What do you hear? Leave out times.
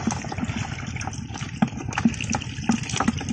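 Hands groping in shallow muddy water, making irregular wet splashes and squelches over a steady trickle of running water.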